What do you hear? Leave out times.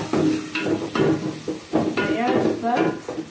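Beef and onions sizzling in an aluminium pot as broth hits the hot pan, with a wooden spoon stirring and scraping against the pot in quick repeated strokes.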